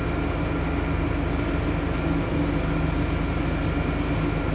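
Scania K230UB city bus's 9-litre five-cylinder diesel engine running steadily: an even drone of engine tones over a bed of noise, with no change in pitch or level.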